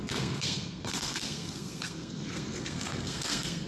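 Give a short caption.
Parcel wrapping being cut and peeled open by hand: irregular short crackling snaps and rustles of the wrapping material, with a steady low hum underneath.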